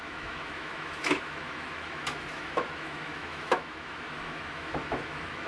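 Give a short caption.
Containers being handled and taken out of a refrigerator door's shelves: scattered short knocks and clicks of plastic and glass over a steady background hum.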